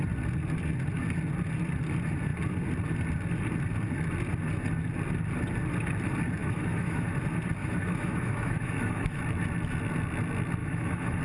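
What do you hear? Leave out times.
Steady wind rush and road rumble on a bicycle-mounted camera while riding at speed over rough pavement.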